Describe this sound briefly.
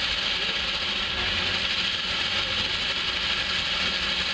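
Antique steam shovels at work, their steam engines running with a steady hiss of venting steam.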